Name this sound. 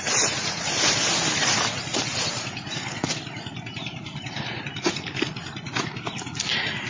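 hoe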